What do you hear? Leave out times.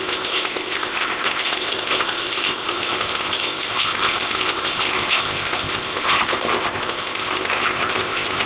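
Trek 4500 mountain bike's tyres crunching steadily over a gravel trail, a dense crackle of small stones.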